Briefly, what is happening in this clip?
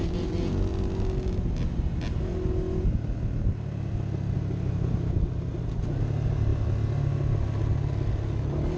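Quad (ATV) engine running under throttle as it rides, mixed with the engines of dirt bikes close ahead.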